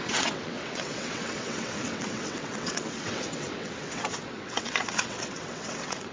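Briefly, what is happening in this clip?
Aerosol spray-paint can hissing in short bursts against a concrete wall.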